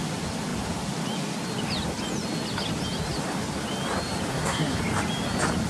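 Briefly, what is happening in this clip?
Wild birds chirping and whistling in short, scattered calls over a steady low background hum.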